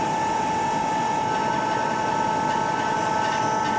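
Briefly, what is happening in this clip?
Self-contained electrohydraulic valve actuator's motor and hydraulic pump running steadily, a high whine over a hum, as it strokes the globe valve fully closed.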